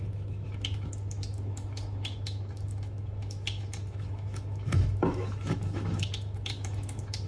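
A kitchen knife cutting up a mackerel on a bamboo cutting board: scattered light scrapes and clicks of the blade against the fish and board, with a sharper knock about five seconds in as it chops through. A steady low hum runs underneath.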